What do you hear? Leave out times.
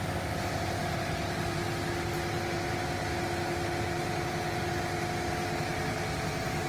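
Cast stretch film extrusion line running: a steady mechanical hum and whir from the extruder and chill-roll drives, with a few steady tones.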